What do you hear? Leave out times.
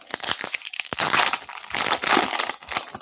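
Wrapper of a 2021 Topps Series 2 baseball card pack being torn open and crinkled by hand.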